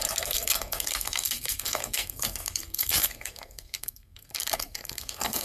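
Foil wrapper of a Score football card pack crinkling and tearing in the hands as it is opened: a busy, rapid crackle with one louder crackle a little past two and a half seconds in and a short lull about a second later.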